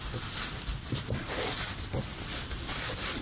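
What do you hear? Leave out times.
Damp towel wrapped around plastic film being rolled up by gloved hands: faint rustling with a few soft crinkles and taps.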